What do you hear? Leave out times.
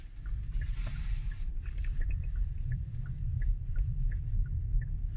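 Inside a car driving on snow-packed road.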